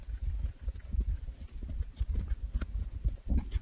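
Computer keyboard and mouse clicks, sparse and irregular, over a low hum.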